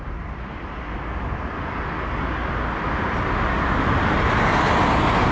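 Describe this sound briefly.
A vehicle passing by.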